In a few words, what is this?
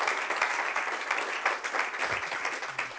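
audience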